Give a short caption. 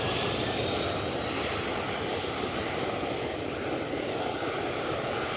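Boeing 767-300F freighter's twin General Electric CF6 turbofans running with a steady jet whine as the plane taxis onto the runway.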